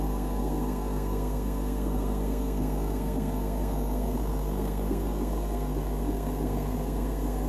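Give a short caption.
Steady electrical hum made of several low tones, with a faint hiss over it and a few faint ticks.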